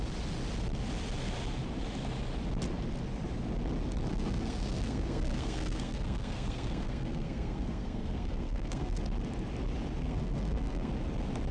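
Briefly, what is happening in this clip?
Loud, steady wind rumble on the microphone of a boat under way, mixed with the boat's engine and the rush of water.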